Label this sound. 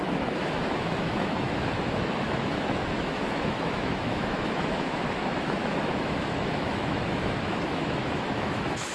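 rain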